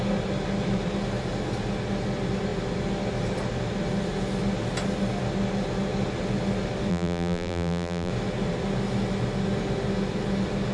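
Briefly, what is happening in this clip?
Steady machine hum inside a crane cab: an even drone with a few constant tones that does not change.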